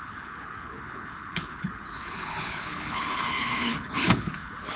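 Cordless drill driving a screw through the polycarbonate sheet into a wooden frame: a couple of clicks, then the motor whines for about two seconds and ends in a short loud rattle about four seconds in.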